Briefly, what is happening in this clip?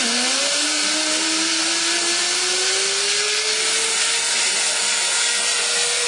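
RAD 50 pneumatic torque wrench running on a crawler track-shoe nut: a loud air hiss with a motor whine. The whine drops sharply just after it starts.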